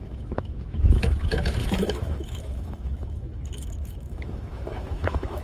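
Handling noise on a phone microphone with light metallic clinks and clicks, and a louder rumbling rush about a second in.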